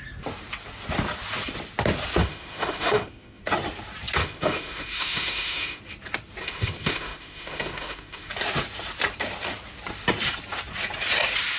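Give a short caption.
Packaging being handled and torn open.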